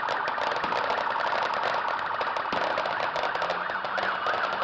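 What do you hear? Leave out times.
Police car sirens running loud and continuously in a fast warbling yelp.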